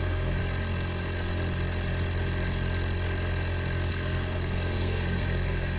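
Small boat's motor running steadily under way, a constant low hum.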